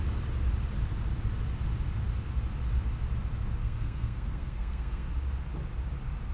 all the mornings of the ... - jun 11 2013 tuesday 07:07
11 June 2013, 07:07